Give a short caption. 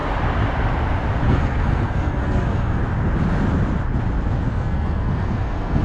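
Steady road and traffic noise from a car driving along a city street: a continuous rumble of tyres and engine.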